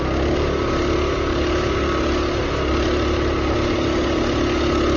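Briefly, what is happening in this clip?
A mini bike's Duromax 212cc single-cylinder four-stroke engine, running on propane, pulling steadily at high throttle while being ridden.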